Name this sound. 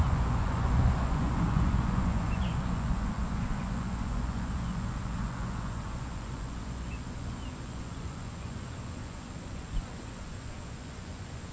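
dog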